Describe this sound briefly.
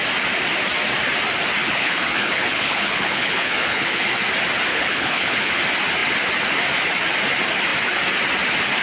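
Heavy monsoon rain pouring steadily.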